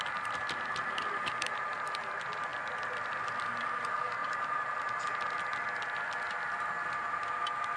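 HO-scale model freight cars rolling along the track, their small metal wheels clicking over rail joints in quick irregular ticks, over a steady high whine.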